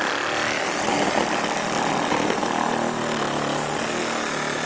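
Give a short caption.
JLD cordless reciprocating saw running under load, its stock blade sawing back and forth through a soft pine board with a steady, unbroken cutting noise.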